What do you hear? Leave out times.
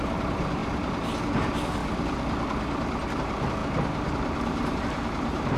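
Railway locomotive approaching slowly, giving a steady rumble with a constant low hum.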